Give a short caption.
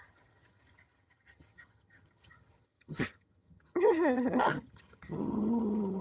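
Small dog vocalizing.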